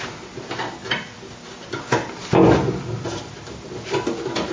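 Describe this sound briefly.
Drift breaker on a snowblower's auger housing being worked by hand: several short scraping, rubbing slides.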